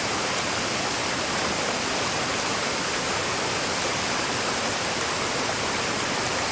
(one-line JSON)
{"title": "ERM fieldwork -mine water pump outlet", "date": "2010-07-04 15:57:00", "description": "water pumped out from an oil shale mine 70+ meters below", "latitude": "59.18", "longitude": "27.32", "timezone": "Europe/Tallinn"}